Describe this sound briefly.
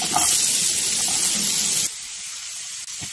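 Onion, garlic, ginger and green chillies sizzling in oil in a nonstick frying pan, with a spoon scraping and stirring through them.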